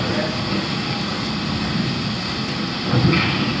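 Soundtrack of a horse video played back over room speakers: a steady rumbling noise that switches on suddenly, with a louder thud just after three seconds in.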